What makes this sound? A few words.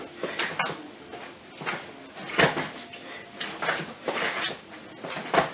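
footsteps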